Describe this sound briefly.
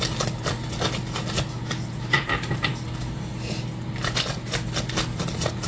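Oracle cards being shuffled by hand: a quick, irregular run of light clicks and slaps as the cards are cut and pushed through the deck, with a steady low hum underneath.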